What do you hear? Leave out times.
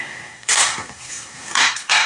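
Nails being driven into a wooden catapult frame.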